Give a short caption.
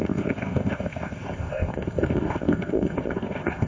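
Scuba regulator breathing heard underwater.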